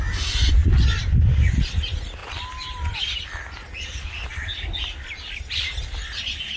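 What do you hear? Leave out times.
Baby myna calling: many short chirps and squawks in rapid succession.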